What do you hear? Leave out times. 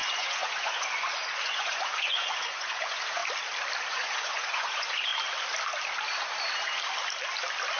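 A stream of running water trickling steadily.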